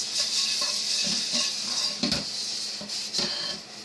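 Stiff plastic brush scrubbing the outside of a hot pot, rasping at baked-on grime loosened by oven cleaner, with a few knocks of the pot against the stainless steel sink.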